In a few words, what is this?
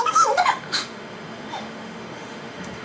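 giggle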